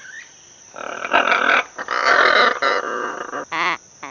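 Great green macaws giving harsh, raucous squawks at the nest cavity: a burst about half a second in, a longer run of calls over the next two seconds, then two short calls near the end.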